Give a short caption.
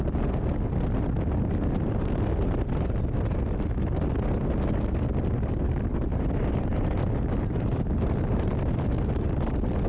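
Strong wind buffeting the microphone on the bow of a fast ferry running at speed: a steady, loud rush heaviest in the low end, with the boat's running noise underneath.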